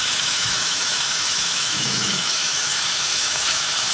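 Oxtail pieces sizzling in butter in a hot pot as they brown: a steady, even hiss.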